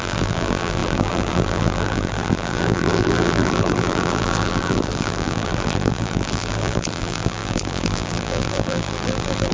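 Low, steady rumble of a car rolling slowly along the road, with wind on the microphone.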